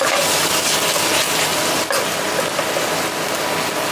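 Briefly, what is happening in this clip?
Spaghetti sizzling in a hot frying pan as it is tossed and stirred with vegetables and oil, a steady hiss that swells into louder bursts of sizzling several times.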